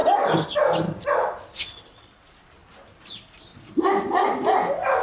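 Bully kutta puppy yelping and whining in short calls, with a pause in the middle and the calls starting again near the end. One sharp click about two seconds in.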